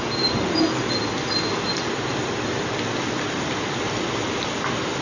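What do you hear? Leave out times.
Hot oil sizzling steadily as gram-flour-battered masala peanut clusters deep-fry in a kadai.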